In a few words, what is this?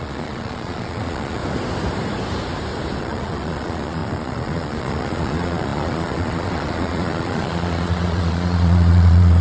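floodwater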